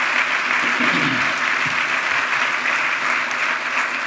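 Audience applauding: many hands clapping in a steady, dense patter that holds at an even level.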